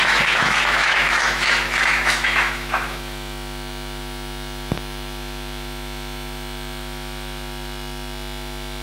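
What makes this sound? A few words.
applause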